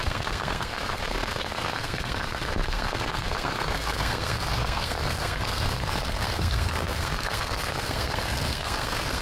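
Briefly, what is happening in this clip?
Steady rain pattering on a surface, a dense haze of noise dotted with many small drop ticks.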